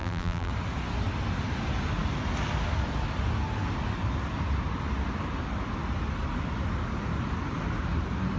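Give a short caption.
Steady city traffic noise from a busy avenue: cars passing on the road beside a sidewalk, with a low rumble throughout.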